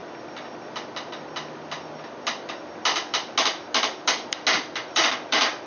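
A wooden stick tapping on tin cans: a few faint ticks at first, then from about halfway sharper, uneven taps about three a second.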